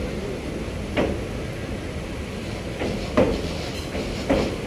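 Passenger train running slowly: a steady rumble with a sharp wheel clack about once a second as the wheels cross rail joints.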